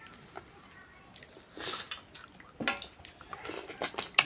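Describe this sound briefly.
Close-up chewing of a mouthful of rice and mutton curry, with irregular sharp, wet mouth clicks and smacks.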